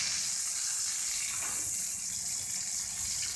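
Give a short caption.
Beef steak searing in hot olive oil in a skillet over high heat, sizzling steadily.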